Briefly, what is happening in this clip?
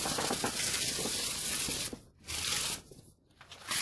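Sandpaper rubbed by hand along a charred wooden axe handle.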